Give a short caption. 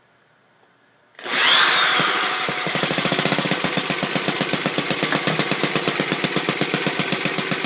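Home-built single-cylinder four-stroke model gasoline engine (Brian Rupnow's vertical IC design.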